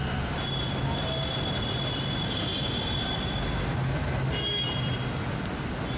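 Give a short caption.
Steady road-traffic rumble.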